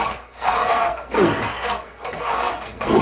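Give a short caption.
Cable and pulleys of a lat pulldown machine working through repeated reps.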